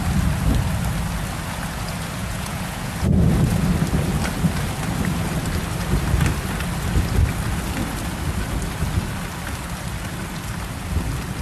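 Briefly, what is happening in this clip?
Thunderstorm: steady rain falling.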